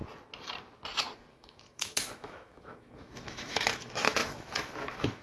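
Small plastic LEGO pieces being handled and pressed together: a scatter of light clicks and taps, with a few sharper ones a couple of seconds in and again near the end.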